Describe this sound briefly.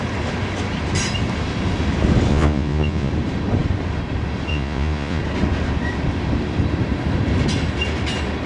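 Loaded coal hopper cars rolling past on steel rails: a steady rumble of wheels on track, broken by scattered sharp clicks and clanks.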